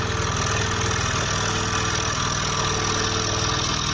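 Scroll saw running steadily, its blade reciprocating and cutting through a thin wooden board as the work is fed along the line.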